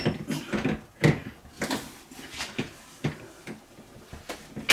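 Plastic clicks, pops and knocks as a replacement ice maker module is pushed and worked into its mounting in a cold freezer compartment: several sharp, separate hits, the loudest at the start and another near the end. Cold plastic popping like this is what the repairer fears is the part cracking.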